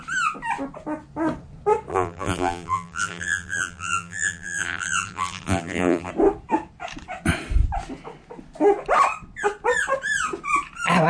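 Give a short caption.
Two-week-old boxer puppies whimpering and squealing over and over in short, high, wavering cries.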